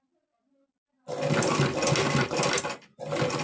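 Household sewing machine stitching gathered fabric: one run of stitching starts about a second in and lasts nearly two seconds, then after a brief stop a shorter run near the end.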